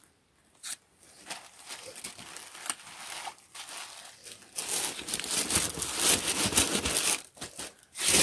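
Tissue paper and a clear cellophane gift bag rustling and crinkling as a gift is tucked into a cardboard box and the tissue is folded over it. It starts faint, grows louder about halfway through, and is loudest for about a second near the end.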